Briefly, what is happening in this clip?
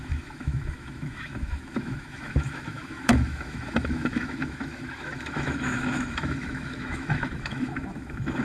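Wind buffeting the microphone and water rushing along the hull of a Farr 280 racing sailboat heeled under sail.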